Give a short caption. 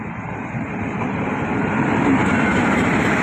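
Express train hauled by an electric locomotive rolling along the station platform.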